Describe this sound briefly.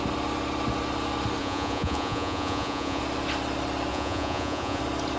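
A vehicle engine idling with a steady hum.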